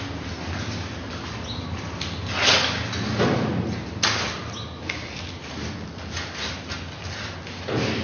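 A long strip of 180-grit sandpaper being handled and folded: paper rustling, with a few loud scraping swishes about two and a half, three and a half and seven and a half seconds in.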